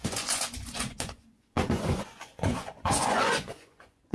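Cardboard shipping box being handled: its flaps are pushed open and the contents rummaged. Irregular scrapes and rustles come with a sharp knock about two and a half seconds in and a click near the end.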